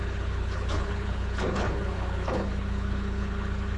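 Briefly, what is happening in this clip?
Skid steer engine running steadily.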